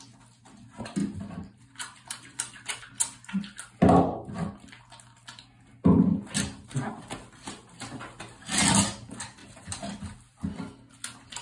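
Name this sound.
cat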